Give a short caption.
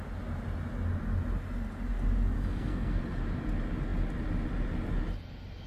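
Steady low rumble of a car driving, road and engine noise picked up from inside the car.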